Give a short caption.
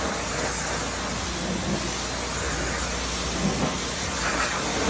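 Pressure washer jet spraying water against a steel tank, a steady hiss with a constant low rumble underneath, rinsing off calcium and rust remover.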